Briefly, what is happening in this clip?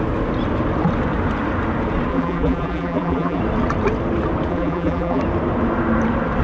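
Wind buffeting the microphone and choppy water against the hull of a small boat, with a steady low hum underneath and a few small knocks of gear.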